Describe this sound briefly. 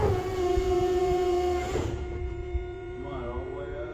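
Electric lift truck's hydraulic pump motor whining steadily as the forks are raised on the mast.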